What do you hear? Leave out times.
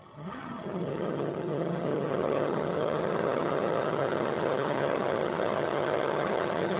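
A car pulls away from a stop, heard from inside the cabin.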